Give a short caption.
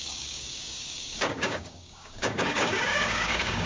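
The DROTT excavator's long-idle engine cranking on the starter in several long bursts with short pauses between them, turning over without catching and running on its own. It isn't getting fuel.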